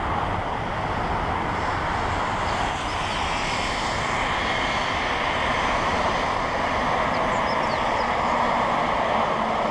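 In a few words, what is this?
jet engine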